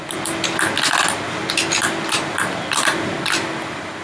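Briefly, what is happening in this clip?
Clicks and taps from a computer keyboard and mouse.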